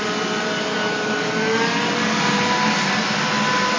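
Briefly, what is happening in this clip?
iRobot Scooba 230 scrubbing robot running: a steady motor whine whose pitch wavers up and down, over an even hiss.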